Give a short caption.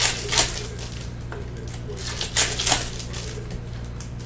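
Foil wrappers of 2020 Bowman baseball hobby card packs crinkling and tearing as they are torn open by hand.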